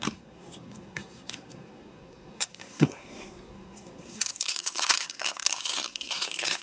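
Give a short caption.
A trading-card pack being torn open by hand.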